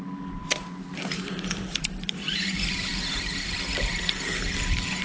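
Spinning reel being cranked to wind in line and retrieve the lure: a few light clicks, then a soft steady whir from about halfway through, over a low steady hum.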